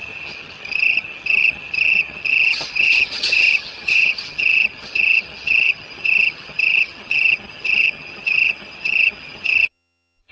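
An insect chirping in a steady rhythm, about two high-pitched chirps a second, becoming loud about half a second in and stopping abruptly near the end.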